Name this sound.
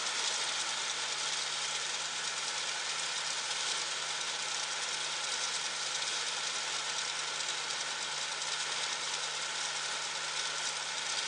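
tractor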